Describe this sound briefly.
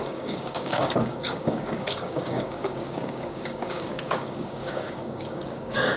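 Forks scraping and clinking on a baking tray as nachos are scooped up, with scattered clicks throughout and some chewing.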